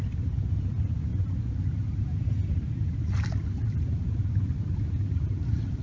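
Low, steady rumble of an idling boat engine, with a brief hiss about three and a half seconds in.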